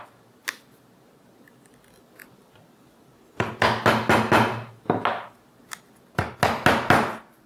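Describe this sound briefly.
Mallet striking a leather stitching chisel to punch stitching holes through leather.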